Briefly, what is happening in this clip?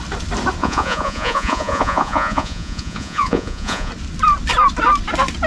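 A flock of native chickens clucking as they crowd around to feed, with scattered short clicks among the calls.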